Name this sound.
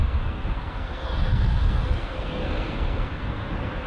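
wind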